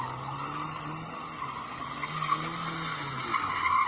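Tyres squealing without a break as a 2013 Mazda MX-5 (NC3) slides sideways in a drift, its 2.0-litre inline-four revving up and down. The squeal grows loudest near the end.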